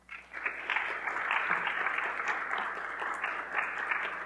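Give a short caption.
Audience applauding.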